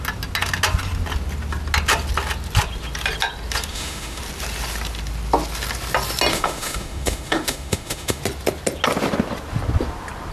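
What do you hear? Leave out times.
Metal clinks, taps and scrapes at the firebox of a miniature live-steam locomotive as the coal fire is raked out and dropped onto the track.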